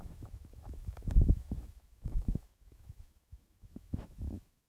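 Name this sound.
thumps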